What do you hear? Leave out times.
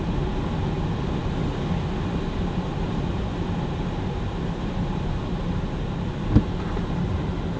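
Light aircraft in flight: steady engine drone mixed with rushing airflow.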